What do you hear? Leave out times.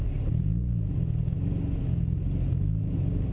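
A road vehicle's engine running steadily while driving in traffic, with road and wind noise. Its low note shifts a few times as the speed changes.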